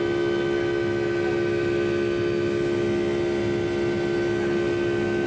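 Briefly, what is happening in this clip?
Rolls-Royce RB211 turbofan on a Boeing 757-200 at climb power, heard from inside the cabin: a steady, loud jet drone with several steady whining tones over a rush of air.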